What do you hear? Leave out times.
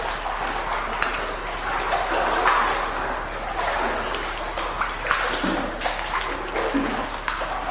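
Pool water splashing and churning in irregular surges as arms sweep back and forth through it at chest height.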